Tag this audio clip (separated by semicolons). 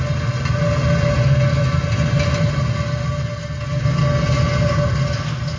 vault; drag; stone; field-recording; grind; crypt; foley; sarcophagus; foley-sound; ground; treasure; scrape; grinding; scraping; dragging; heavy; door; floor; basement